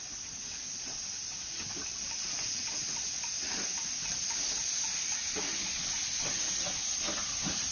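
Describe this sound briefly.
USATC S160 2-8-0 steam locomotive hissing steam from its open cylinder drain cocks, getting louder as it draws level.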